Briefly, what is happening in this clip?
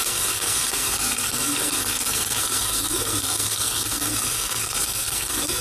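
Crushed garlic sizzling in hot oil in a frying pan: a steady hiss with many fine crackles.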